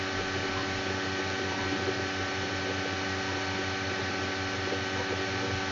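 Steady electrical mains hum with its overtones under faint hiss, unchanging throughout.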